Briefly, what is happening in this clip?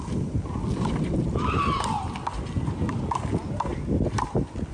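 One-wall handball rally.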